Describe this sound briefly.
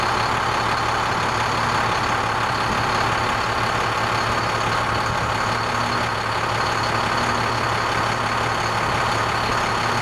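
International DT466 inline-six turbo diesel engine idling steadily.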